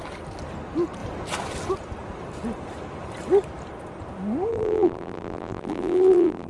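Chicken clucking: a string of short, low calls about a second apart, each rising and falling, with a longer call near the end. A single sharp click about one and a half seconds in.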